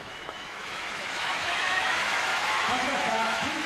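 Arena crowd applauding the announced winner of a kickboxing bout. The applause dips at first and swells from about a second in.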